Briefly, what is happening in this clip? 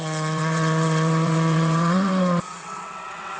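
Fiat 850 rally car's engine running hard at high revs on a stage.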